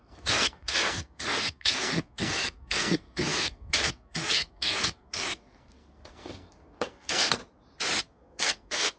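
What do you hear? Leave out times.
Aerosol spray paint can fired in short repeated bursts.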